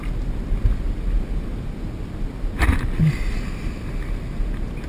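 Wind rumbling on the camera microphone over water around a kayak; about three seconds in, a short burst of splashing with a fizzing tail as a small hooked flathead thrashes at the surface.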